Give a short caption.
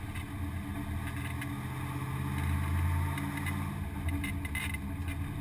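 V8 race car engine heard from inside the stripped cabin, running at moderate, steady revs.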